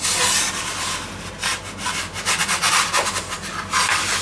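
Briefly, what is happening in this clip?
Metal pizza peels scraping and clattering against a wooden cutting board as a raw pizza is pushed from the board onto a round peel, in loud irregular scrapes and knocks.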